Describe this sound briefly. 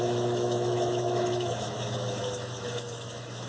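Electrolux LT15F top-loading washing machine draining and spinning: a steady motor and pump hum over the rush of water.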